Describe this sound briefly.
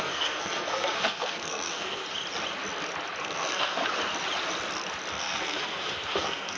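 Sea water sloshing and splashing in a steady rush, with no clear engine tone.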